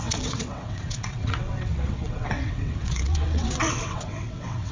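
Baby sucking and mouthing on her fist, faint wet squishy mouth sounds, with a few sharp clicks, the strongest a fraction of a second in.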